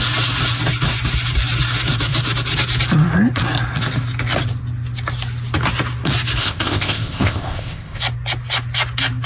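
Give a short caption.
Foam ink blending tool rubbing ink onto paper laid on cardboard: long runs of scratchy swishing broken by short pauses.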